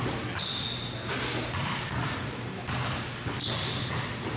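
A basketball bouncing on a hardwood gym court, a handful of irregular thumps, with two short high squeaks of sneakers on the floor, about half a second in and again about three-quarters of the way through.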